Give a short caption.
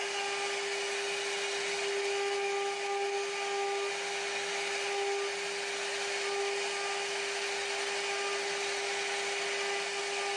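CNC router spindle running at a steady whine while its small carving bit mills a relief pattern into a wooden panel, over a continuous hiss of wood being cut.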